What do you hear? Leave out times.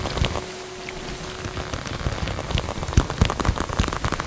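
Crackling and creaking of plant vines growing and twisting.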